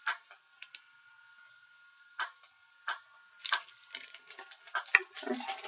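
Scattered sharp clicks and crackles of a paper leaflet and plastic snack wrapper being handled, a few isolated ones at first and quicker ones near the end, over a faint steady high whine.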